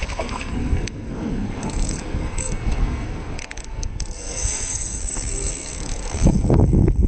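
Wind buffeting the microphone over choppy lake water, a loud, uneven low rumble. A thin high whine comes in about four seconds in.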